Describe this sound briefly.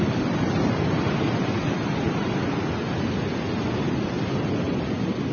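Strong, rough-sea waves crashing and surging over the shore with a continuous rush of surf.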